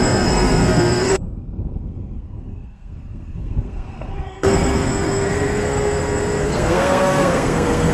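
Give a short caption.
RC DC-3/C-47 model plane's twin motors and propellers whining steadily up close, over loud wind rush, the pitch rising briefly and shifting as the throttle changes. Hard cuts switch a few times to the same plane heard fainter from a distance.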